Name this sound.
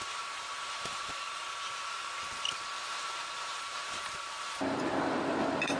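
hand tools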